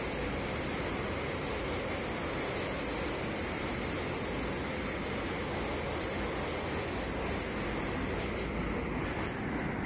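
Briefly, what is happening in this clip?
Passenger train passing close by at speed over a steel truss railway bridge.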